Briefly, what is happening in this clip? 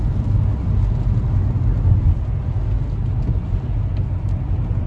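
Steady low rumble of road and engine noise heard inside a moving car's cabin.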